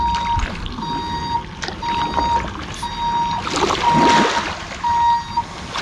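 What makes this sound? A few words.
reversing beeper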